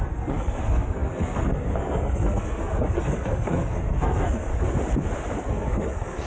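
Wind buffeting the microphone in a steady low rumble, with water rushing and frequent short slaps of chop against the hull of a Windsurfer LT board sailing through the waves.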